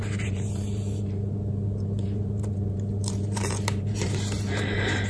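Glossy pages of a K-pop album photo book being turned by hand: soft paper rustles and a few light clicks over a steady low hum.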